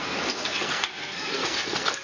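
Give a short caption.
Automatic rotary vacuum packing machine for rice running: a steady mechanical clatter of clicks and clanks from its turntable and pneumatic grippers.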